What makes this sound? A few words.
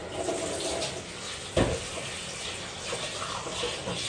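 running water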